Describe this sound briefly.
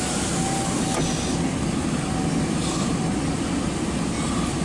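Steady low rumble of an approaching Amtrak GE Genesis diesel locomotive and its train.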